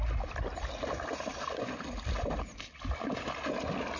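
Irregular splashing and sloshing of water from a hooked rohu thrashing at the surface as it is played on a rod in shallow water.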